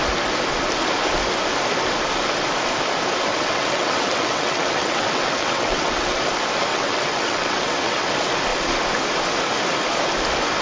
Seymour Valley Trailway
Lower Seymour conservation reserve, north vancouver